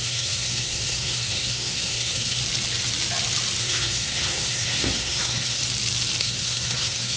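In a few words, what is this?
sizzling butter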